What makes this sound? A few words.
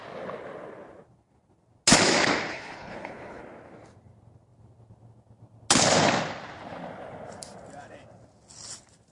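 revolver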